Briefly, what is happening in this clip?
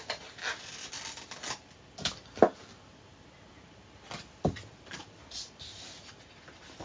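Paper and card stock being handled and shifted on a table, soft rustling with scattered light taps and clicks as thin metal cutting dies are peeled off their backing sheet and laid on the card.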